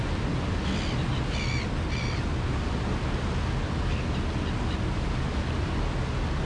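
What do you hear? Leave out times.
Ferry under way: a steady low engine hum under the loud rush of the churning wake.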